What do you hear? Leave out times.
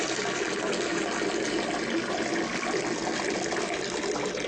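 A person urinating into a wall urinal.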